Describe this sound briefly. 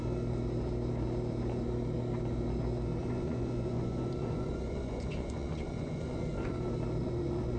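Electric pottery wheel running with a steady hum and a faint wavering whine, while wet clay and slurry swish under the hands as the clay is centered and coned up.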